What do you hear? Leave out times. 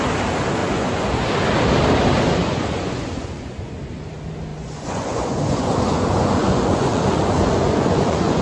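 Small ocean waves breaking and washing up a sandy beach, the surf rising and falling in three surges with quieter lulls between them.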